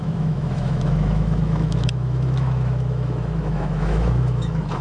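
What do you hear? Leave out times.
Lifted Jeep Wrangler's engine running at low revs while rock crawling, its pitch rising and falling with the throttle. A few short knocks along the way.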